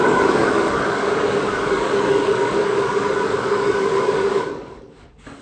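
Handheld electric blower running steadily with a motor hum over rushing air, blowing the acrylic paint across the surface in a Dutch pour. It cuts off about four and a half seconds in.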